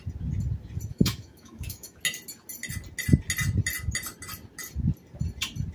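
Close-up eating sounds: chewing a crunchy salad, with repeated low mouth sounds and frequent sharp crunches or clicks of a fork against a plate.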